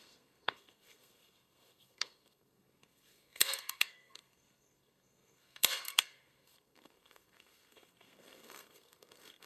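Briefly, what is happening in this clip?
Leather handwork on a stone slab.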